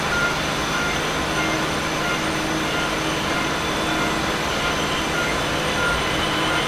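Airbus A380-841's four Rolls-Royce Trent 970 turbofans running at low taxi thrust as the airliner turns onto the runway for takeoff: a steady, even rumble with a thin high whine over it.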